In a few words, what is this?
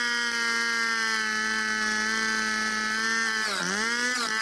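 chainsaw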